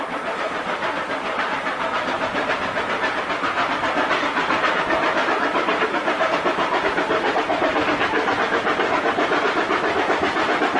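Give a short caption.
Vale of Rheidol narrow gauge 2-6-2T steam locomotive working along the valley side, its exhaust chuffing in quick steady beats.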